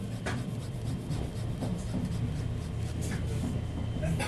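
Steady low rumble of a moving commuter train carriage, with irregular scratchy rubbing strokes of a pen on sketchbook paper; sharper scratches stand out about half a second in and near the end.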